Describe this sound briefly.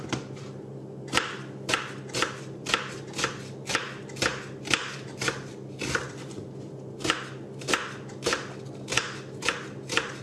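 Chef's knife chopping an onion on a plastic cutting board.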